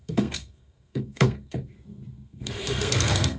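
A clear acrylic quilting ruler and fabric being handled on a cutting mat: a series of short taps and knocks, then about a second of steady rubbing near the end.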